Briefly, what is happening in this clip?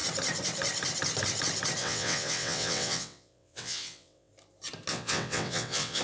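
Wire whisk working thick Mornay sauce in a stainless steel saucepan.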